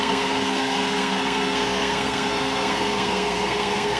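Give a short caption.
CNC router spindle cutting an aluminium composite sign panel, a steady loud whine over the noise of the dust extraction. A lower hum swells and fades several times as the bit moves through the cut.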